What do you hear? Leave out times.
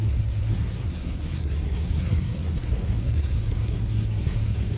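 A vehicle driving in rain: a steady low road and engine rumble with an even hiss above it.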